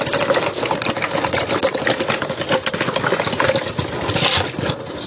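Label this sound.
liquid pouring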